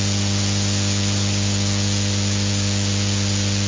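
Steady electrical mains hum with a constant hiss on the recording, and a thin high-pitched whine that jumps higher about two seconds in.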